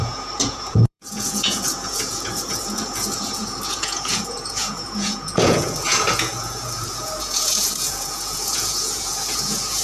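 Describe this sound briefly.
Kitchen clatter at a gas stove while a paratha cooks on a tawa: scattered knocks and clinks of the pan and utensils over a steady hiss.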